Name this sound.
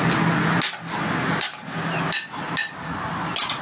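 hammer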